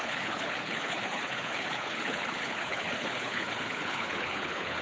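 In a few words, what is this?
floodwater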